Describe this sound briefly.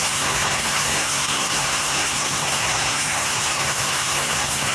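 Engine-driven homemade mobile band sawmill running steadily, its engine hum under the hiss of the band blade ripping lengthwise through a log.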